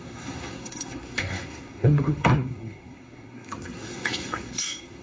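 Broth being ladled and poured into a ceramic bowl: liquid splashing and dripping, with a metal ladle and spoon knocking against the bowl, loudest about two seconds in.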